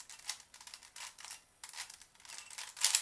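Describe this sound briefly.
Type C DIY 3x3 speedcube being turned fast in a speedsolve: rapid bursts of clacking layer turns, with short pauses between bursts.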